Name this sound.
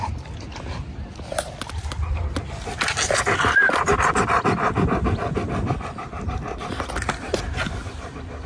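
dog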